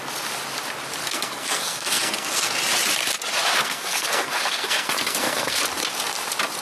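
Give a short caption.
Camp gear being handled.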